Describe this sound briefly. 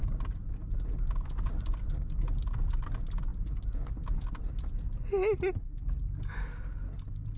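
Ford Raptor's twin-turbo 3.5-litre EcoBoost V6 and running gear heard from inside the cab while driving over rough, muddy ground: a steady low drone with many small clicks and knocks.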